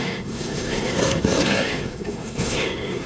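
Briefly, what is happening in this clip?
Drawknife scraping bark off a green ponderosa pine log, in a run of short, uneven strokes.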